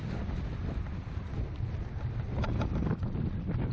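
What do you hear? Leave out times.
Wind buffeting a helmet-mounted camera's microphone at speed: a steady low rumble with scattered light ticks through it.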